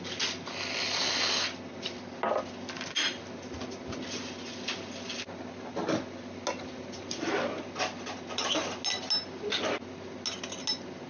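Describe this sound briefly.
A spoon clinking and scraping against glass bowls and plastic cups as canned mandarin oranges and pineapple are spooned into cups, in scattered short clicks.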